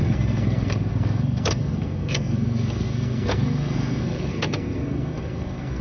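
Sharp clicks of a key being turned in a Suzuki Wagon R's ignition switch, five or so spread over a few seconds, with the ignition being cycled while a new key is registered to the immobilizer. A steady low hum runs underneath.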